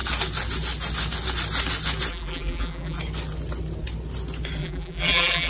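Wooden craft stick stirring and scraping inside a small plastic cup, mixing pigment powder into pouring medium to disperse it: a faint, fast, continuous rubbing scrape.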